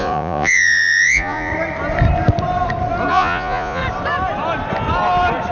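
A referee's whistle blown once, a single loud steady blast of under a second, signalling the start of play. Players' voices shouting follow.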